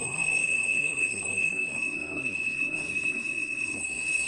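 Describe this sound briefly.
Freight cars rolling past on a curve, their steel wheels giving a steady high squeal against the rails over the low rumble of the train, with other higher squeals coming and going.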